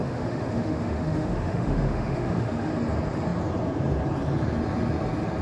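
Indian Railways diesel locomotive running as it moves slowly past at close range: a loud, steady engine drone over the noise of the train on the rails.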